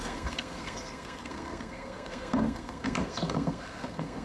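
A sharp knock about halfway through, then a few lighter taps and clicks: a cordless drill and its bit being set against the metal friction hinge and UPVC frame of a top-hung window, without the drill running.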